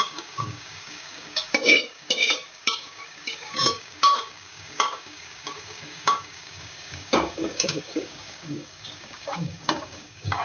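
Slotted steel spatula scraping and knocking against a non-stick frying pan while quinoa and vegetables are stirred together, in irregular strokes about one or two a second, over a faint sizzle from the hot pan.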